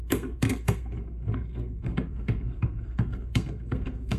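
Small, irregular clicks and taps, several a second, of hands working a cord through a padeye on a plastic kayak deck, with a steady low hum underneath.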